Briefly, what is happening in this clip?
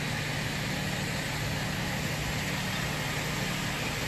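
Fire trucks' diesel engines running steadily at idle, a low constant hum over a wash of outdoor noise.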